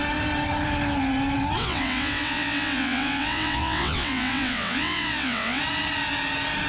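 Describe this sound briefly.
Cinewhoop FPV drone's brushless motors and ducted propellers buzzing with a steady high whine. The pitch dips and swells with throttle changes several times, with a few brief sharp upward blips.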